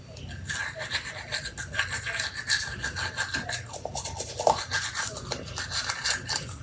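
A child brushing her teeth with a manual toothbrush: quick scrubbing strokes of bristles against teeth, with a short pause at the start and another about three and a half seconds in.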